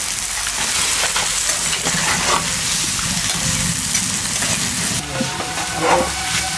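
Chicken pieces and green papaya sizzling as they fry in a metal kadai, stirred and scraped with a spatula.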